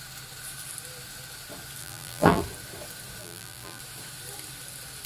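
Potato-and-egg omelette sizzling faintly in a frying pan, under a low steady hum. There is one short knock about two seconds in.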